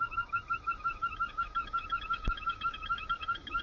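Night chorus of frogs: a steady, rhythmic pulsing call at about five pulses a second, with fainter, higher pulsing calls layered over it. A single sharp click comes about two and a half seconds in.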